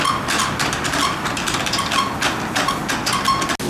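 Light, irregular ticking, two or three sharp ticks a second, some with a brief ring; it cuts off suddenly just before the end.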